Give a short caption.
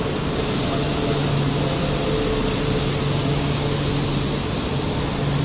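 E4 series MAX double-decker Shinkansen at the platform, a steady low hum over an even rushing noise as the train draws to a stand with its doors still shut.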